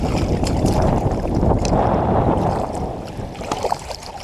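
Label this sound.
water sloshing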